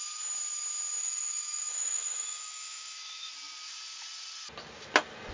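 Small band saw running with its blade cutting through a solid steel rod: a steady hiss with a few high steady tones. It stops abruptly about four and a half seconds in, and a single faint click follows.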